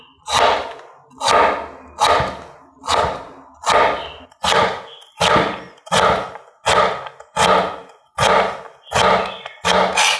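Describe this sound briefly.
Chef's knife chopping down through bundles of potato strips, dicing them into small cubes on a wooden cutting board.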